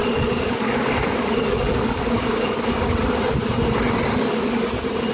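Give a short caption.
A swarm of honeybees in flight, a steady buzz from many wings, over an uneven low rumble of wind on the microphone.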